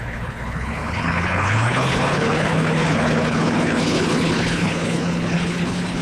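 Humvee's turbocharged 6.5-litre V8 diesel accelerating away across loose sand: the engine note climbs in pitch over the first two and a half seconds, then holds steady, with a thin high whistle rising early on and a rush of sand and dirt spraying from the tyres.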